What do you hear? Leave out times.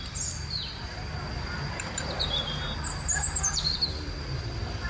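Small birds chirping.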